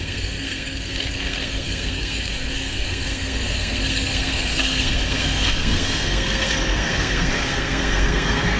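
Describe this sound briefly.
New Holland tractor with a Shelbourne reach-arm flail hedge cutter mowing a ditch bank: engine rumble under the whirr of the flail head cutting grass, growing steadily louder as it draws near.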